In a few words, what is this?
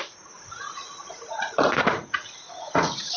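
power driver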